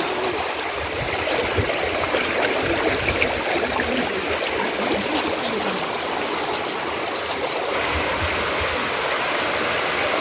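Muddy floodwater rushing down a street after a sudden heavy rain, a steady rushing and gurgling, a little louder in the last few seconds.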